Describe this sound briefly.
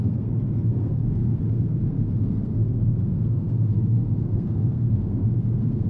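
Steady low rumble inside the cabin of an Airbus A330-200 taxiing: the engines at low thrust and the landing gear rolling on the taxiway.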